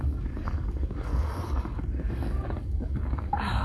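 Footsteps through fresh snow with wind rumbling on the phone microphone, as a plastic recycling bin is carried along. A short scraping rustle comes about three and a half seconds in.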